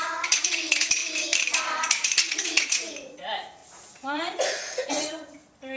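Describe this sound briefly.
A group of young children chanting together while tapping wooden rhythm sticks, with sharp wooden clicks scattered among the voices.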